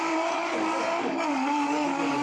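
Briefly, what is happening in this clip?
Suzuki Jimny 4x4's engine revving high and held at a steady pitch as the vehicle climbs a muddy trail.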